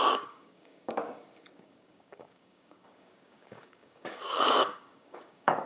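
Two loud, air-filled slurps of brewed coffee from cupping cups, one at the start and another about four and a half seconds later, with a few short, softer noises between.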